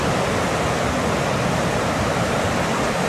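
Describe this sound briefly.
Steady rushing of fast-flowing water, an even hiss that does not change.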